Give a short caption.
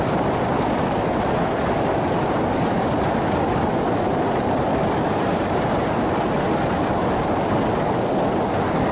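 Flying boat in flight, a powered paraglider with an inflatable boat hull, its caged pusher engine and propeller running steadily with air rushing past. The noise is loud and even, with no change in pitch or level.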